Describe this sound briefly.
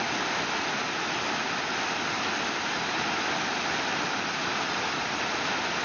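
Water rushing over a rocky cascade and small waterfall.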